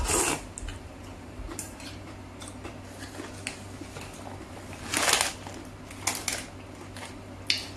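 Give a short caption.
Close-miked eating: a person chewing and biting mouthfuls of flat rice-noodle soup, with short sharp mouth and bite sounds scattered irregularly.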